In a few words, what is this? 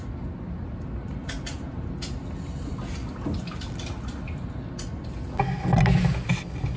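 room noise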